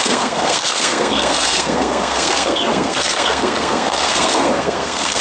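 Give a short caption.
A person wading through shallow water.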